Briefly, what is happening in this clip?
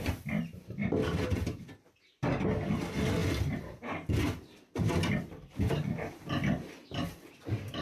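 A heavily pregnant sow, close to farrowing, grunting repeatedly in short runs.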